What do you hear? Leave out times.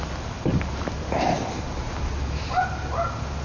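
Knocks and bumps on the deck of a small fishing boat.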